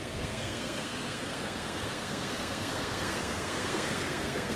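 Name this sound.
ocean waves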